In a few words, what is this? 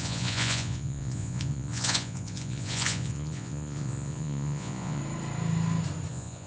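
fabric rustling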